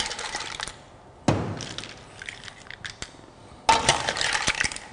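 Cooked mussels clinking and clattering shell on shell as they are ladled out of a stainless steel pot into a ceramic plate, with knocks of the metal ladle against the pot. Separate clicks and knocks, then a denser clatter about four seconds in.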